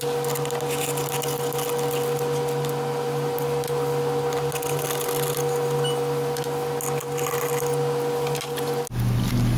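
Scattered small metallic clicks and taps of a Torx screwdriver working the screws of a 2011 Mac Mini's Wi-Fi antenna plate, over a steady low hum.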